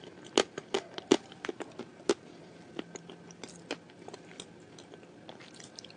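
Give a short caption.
Close-miked crunching and chewing of dry clay pieces coated in blue clay paste: sharp, irregular crunches, several in quick clusters, between quieter chewing.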